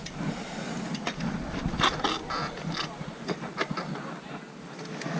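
Mountain bike rolling over a rough dirt forest trail: tyres on soil and roots, with frequent irregular clicks and knocks as the bike rattles over bumps.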